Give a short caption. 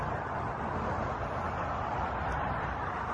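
Road traffic noise: steady tyre and engine noise of vehicles going by on the highway.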